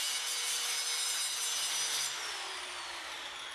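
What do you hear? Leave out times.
Angle grinder with a cut-off disc cutting through a metal bar, with a loud steady whine and grinding noise.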